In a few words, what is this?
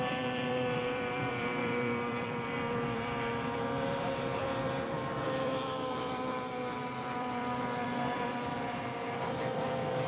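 outboard motor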